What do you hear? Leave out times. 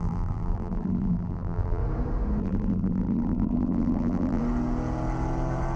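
Porsche 997's flat-six engine heard from inside the cabin under hard track driving. Its revs climb and fall again and again as it accelerates, shifts and slows for corners.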